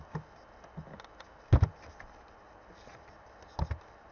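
A few separate computer keyboard keystrokes, sharp taps at irregular spacing; the loudest comes a little under two seconds in.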